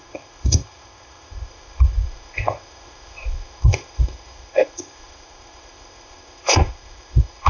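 Irregular clicks and taps of a computer mouse and keyboard, about a dozen scattered presses, the loudest about two-thirds of the way through.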